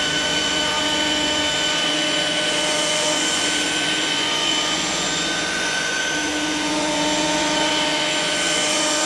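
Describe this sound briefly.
Vacuum cleaner running at full speed: a steady whine over rushing air.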